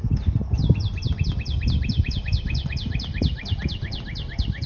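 A bird calling a rapid, even series of short, high, downward-slurred notes, about five a second, starting about half a second in and running for several seconds. Wind rumbles and buffets on the microphone underneath.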